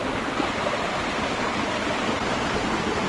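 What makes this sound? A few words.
stream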